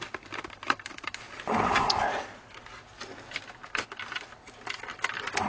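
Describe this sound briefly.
Small scattered clicks and taps of a thin screwdriver working at a plastic dash light panel and its circuit board.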